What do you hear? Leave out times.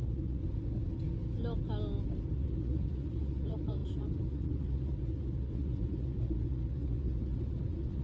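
Steady low rumble of a car driving on a wet road, heard from inside the cabin.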